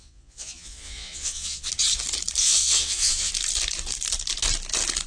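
Foil wrapper of a trading-card pack being torn open and crinkled by hand: a dense crackle that starts about half a second in, with a couple of louder rips near the end.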